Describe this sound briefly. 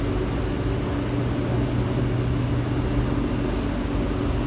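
Steady hum of a Singapore MRT C751B train car standing at a station with its doors open.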